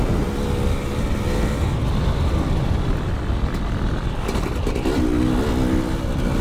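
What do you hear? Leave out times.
KTM 300 EXC two-stroke enduro bike under way, its revs climbing and dropping again several times as the rider works the throttle, with wind buffeting the helmet microphone.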